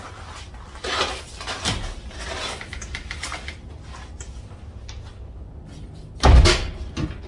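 A glass-paned wooden greenhouse door being handled and swung open, with faint rustling and light knocks, then pulled shut with one loud bang near the end.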